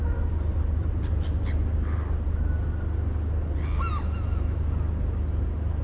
BsM Port seals seagulls - Boulogne-sur-Mer Port seals seagulls
Boulogne sur Mer, port, quiet evening scene with seals barking at the Nausicaa sealife centre across the basin, a few diesel generators running on the fishing boats and the usual noise of the seagulls. Zoom H2.